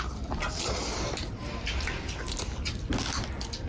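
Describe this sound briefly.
Close-up eating sounds: bites crunching into large raw green chillies, with chewing.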